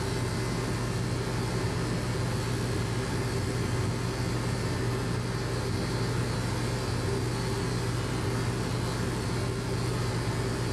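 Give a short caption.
Electric grooming clippers running with a steady hum as they trim the coat on a small dog's head and face.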